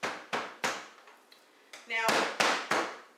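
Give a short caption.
Hand-held meat pounder striking boneless, skinless chicken breasts on a cutting board.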